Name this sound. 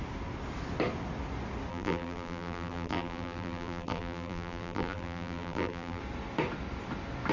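mallet and chisel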